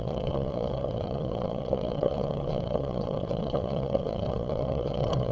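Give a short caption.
Steady wind and tyre noise from a moving bicycle, heard through a bike-mounted camera's microphone, with a few faint clicks.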